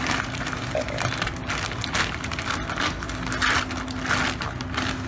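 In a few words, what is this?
plastic bag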